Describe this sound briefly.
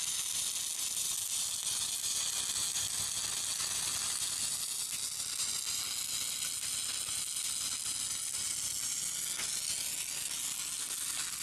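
Stick (shielded metal arc) welding with 1/8-inch 7018 rod at about 115 amps: a steady crackling sizzle from the arc as a stringer cap pass is run on small-diameter pipe.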